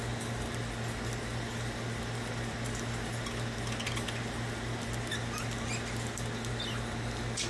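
Budgerigars pecking and cracking seed at a feeding bowl: scattered faint clicks and a few soft chirps, with one sharper click near the end. Under it runs a steady low hum.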